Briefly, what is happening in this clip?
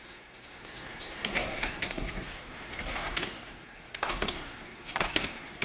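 A Yorkshire terrier's claws and paws clicking and tapping on hard stairs as it scrambles over the steps.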